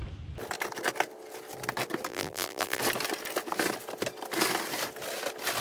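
Crunching and crackling of snow as a two-stage snowblower is moved about on a snowy wooden deck: a dense, irregular run of clicks starting about half a second in.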